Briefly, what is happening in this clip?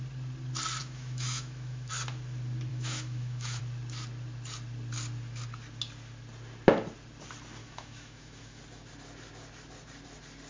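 Aerosol furniture polish (Pledge Multi-Surface) sprayed in about nine short bursts in quick succession.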